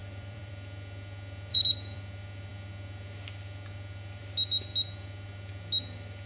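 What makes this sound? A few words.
transmitter beep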